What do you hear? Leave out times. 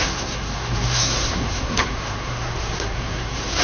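Sheets of drawing paper rustling and shuffling as they are handled and lifted, with a few sharp taps and clicks, over a steady low hum.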